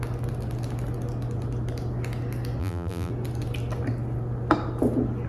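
A man drinking a pint of beer: faint small clicks of swallowing over a steady low hum, then a few short breaths after the drink, about four and a half seconds in.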